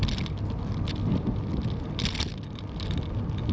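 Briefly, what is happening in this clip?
Wind buffeting the microphone of a bicycle-mounted camera while riding, over a steady rumble of tyres on the pavement.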